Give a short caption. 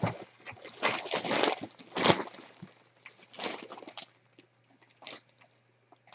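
Thin plastic bag crinkling and rustling as it is handled.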